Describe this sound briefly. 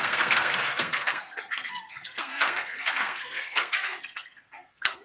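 Mother dog licking a newborn puppy.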